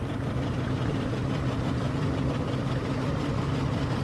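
Motorboat engine running steadily with a low, even hum.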